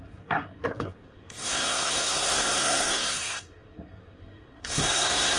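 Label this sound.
cordless drill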